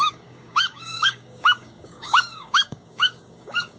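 Tiny kitten mewing over and over: short, high-pitched calls that rise and fall, about two a second.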